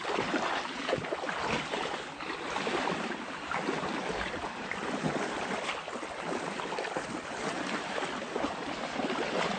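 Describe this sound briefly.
Legs wading through shallow water, sloshing and splashing with each stride.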